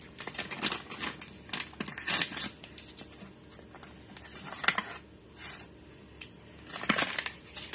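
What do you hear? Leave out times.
Paper taco-seasoning packets crinkling and rustling in irregular bursts as they are shaken and emptied by hand.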